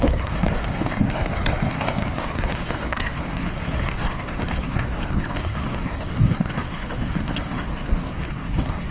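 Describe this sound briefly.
Steady rain falling.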